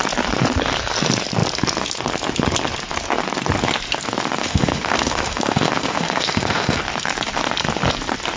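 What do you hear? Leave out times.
Steady rain falling on the garden's leaves and wet ground, an even hiss dotted with many small ticks of individual drops.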